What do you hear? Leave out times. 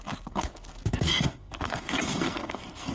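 A cardboard box sealed with clear plastic packing tape being cut and pulled open by hand: irregular scratching, crackling and sharp ticks of tape and cardboard.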